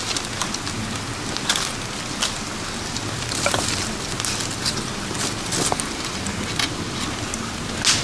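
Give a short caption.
Scattered light clicks and knocks of hands handling things.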